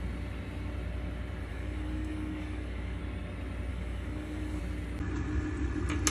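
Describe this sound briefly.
Small hard clicks and clinks of clear acrylic pins being handled and pushed into the slots of an acrylic pegboard panel, in scattered groups.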